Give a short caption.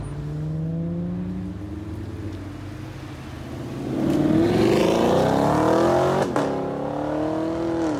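Sports cars accelerating hard away one after another, about five in turn. Each engine note climbs in pitch through a gear, drops back at the shift and climbs again.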